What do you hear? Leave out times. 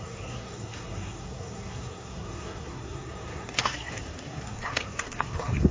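Steady low background noise.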